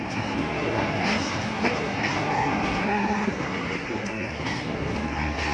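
Passenger train coaches rolling slowly alongside a station platform as the train comes in. The wheels rumble steadily on the rails with scattered clacks, and a faint thin squeal is heard around the middle.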